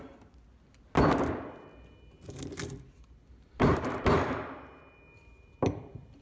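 Hammer striking a cracked Samsung smartphone on a hard surface: three sharp blows, the last two about half a second apart, then a lighter knock near the end.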